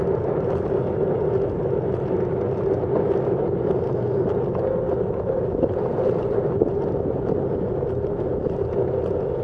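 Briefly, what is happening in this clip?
Steady wind and road noise on a bicycle-mounted camera while riding.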